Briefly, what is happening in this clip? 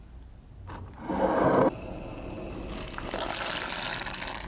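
Thick meat sauce bubbling and crackling in a frying pan. After a brief lull comes a loud short splash.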